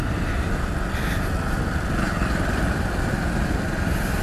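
Steady running noise of a vehicle on the move, engine and road noise, heaviest in the low end.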